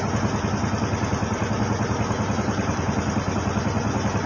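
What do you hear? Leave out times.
Pompong (wooden cargo motorboat) engine running steadily with an even, fast pulse as the boat moves under way with a load of logs.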